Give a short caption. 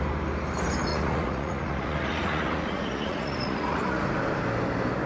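Road traffic passing: cars and a semi-trailer truck going by one after another.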